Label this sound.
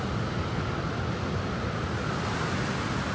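surf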